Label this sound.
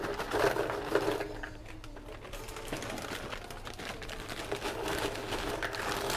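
plastic bag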